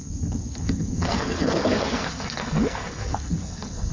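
Water splashing and sloshing beside a kayak as a hooked fish thrashes at the surface, loudest for about two seconds in the middle, over a low rumble of wind.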